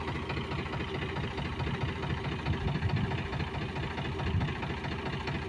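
Tractor diesel engine running steadily with an even, fast firing pulse, the Powertrac Euro 50 working in deep mud with its front wheels sunk.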